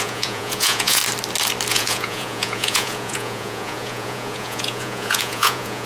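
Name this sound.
snack wrapper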